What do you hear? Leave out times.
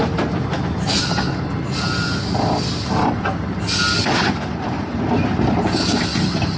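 Loaded log truck running slowly under load.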